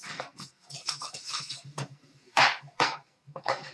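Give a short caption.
Trading-card packaging being handled and opened by hand.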